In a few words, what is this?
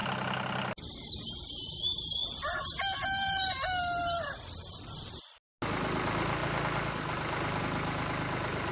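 engine and rooster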